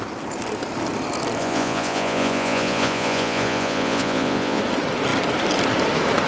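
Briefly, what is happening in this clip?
HO-gauge model freight train rolling past on its track: a steady rumble of many small metal wheels on rail with faint ticks, growing louder as the wagons pass close.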